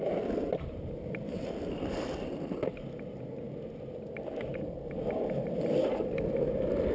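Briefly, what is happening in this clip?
Loaded Dancer longboard's wheels rolling on asphalt: a steady rumble that swells and eases, with a few sharp clicks here and there.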